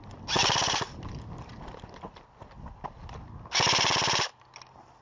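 Airsoft rifle firing two short full-auto bursts, the second about three seconds after the first, each a rapid rattle of shots. Faint scattered clicks in between.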